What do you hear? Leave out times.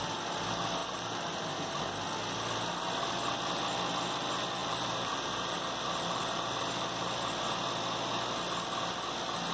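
Non-EFI, carburetted car engine running steadily with its AC compressor engaged, drawing refrigerant in through the low-pressure side during an AC recharge.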